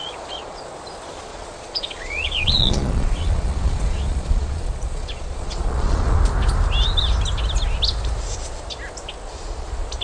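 Small birds chirping, with short calls and quick rising notes, over a loud low rumble that comes in about two seconds in and swells and eases.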